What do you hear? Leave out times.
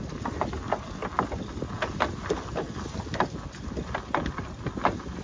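Wind buffeting the microphone aboard a small open fishing boat at sea, over a steady low rumble, with irregular sharp knocks and slaps.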